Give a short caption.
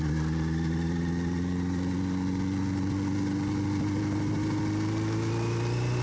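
Motorcycle engine pulling hard under acceleration, its note rising steadily.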